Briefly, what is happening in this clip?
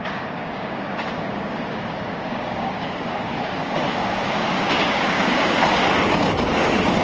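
Keisei 3700-series electric train passing through a station without stopping, its wheels clacking over the rail joints.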